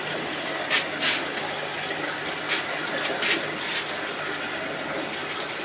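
Steady running and trickling water in goldfish aquarium tanks, with five short, sharp sounds in the first four seconds.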